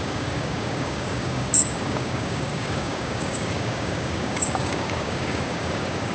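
A small animal's short, high-pitched chirp, twice about three seconds apart, the first louder, over a steady faint background hiss.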